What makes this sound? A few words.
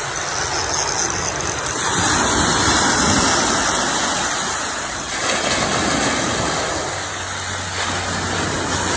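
ocean waves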